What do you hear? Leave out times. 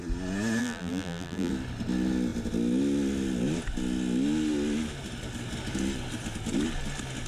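KTM enduro dirt bike engine being ridden, its pitch rising and falling over and over as the throttle is opened and closed.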